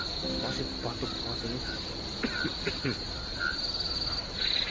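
Night insects, crickets, trilling in a steady high-pitched chorus, with a few brief clicks about halfway through.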